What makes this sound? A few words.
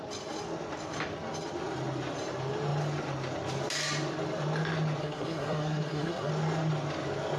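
forge blower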